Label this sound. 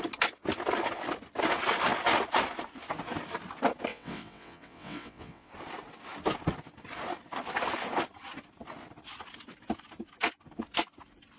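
staple gun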